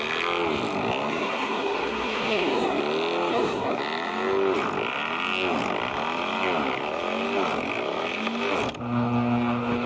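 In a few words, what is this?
shredder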